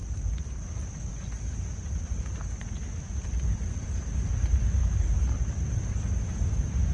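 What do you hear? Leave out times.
Insects trilling steadily as one high-pitched chorus over a low rumble, with a few faint crunches of a cat chewing dry kibble.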